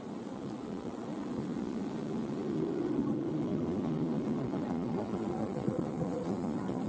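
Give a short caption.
A series of electric trains passing close by at speed, wheels clattering over the rail joints, with a continuous rumble that changes abruptly at several points.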